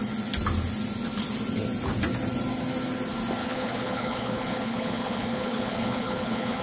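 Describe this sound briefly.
Steady electrical hum from the powered-up CNC router's control cabinet.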